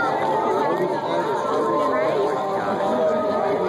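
Chatter of a crowd of people: many voices talking over one another at once, with no single voice standing out.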